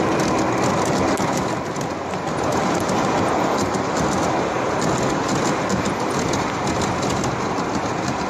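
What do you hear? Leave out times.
Model freight train behind a diesel switcher locomotive rolling along its track, wheels clicking over the rail joints.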